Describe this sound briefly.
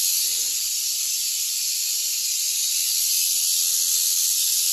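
Rattlesnake rattling its tail: a continuous high, hissing buzz with no break, the warning rattle of an agitated, defensive snake.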